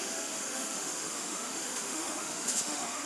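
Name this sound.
machinery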